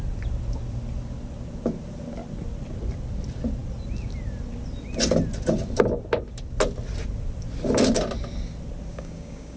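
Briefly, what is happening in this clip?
Sharp knocks and rattles in the boat as a freshly caught channel catfish is unhooked and handled.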